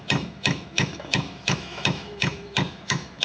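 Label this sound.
hammer and chisel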